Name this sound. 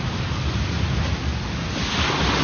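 ocean waves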